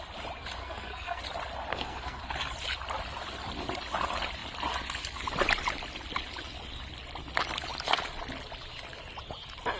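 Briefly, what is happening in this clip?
Thick pond mud and shallow muddy water squelching and splashing as hands dig and grope through it for fish, with irregular wet slaps and sloshes.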